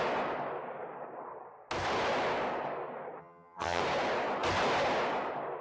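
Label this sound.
pistol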